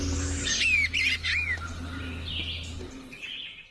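Recorded birdsong: a few quick, swooping whistled calls about a second in, then fainter calls as it fades out near the end.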